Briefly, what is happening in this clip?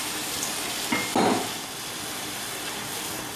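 Spiced tomato-onion gravy, just thinned with water, sizzling in a hot frying pan while a spatula stirs it, the sizzle fading steadily as the liquid heats toward the boil.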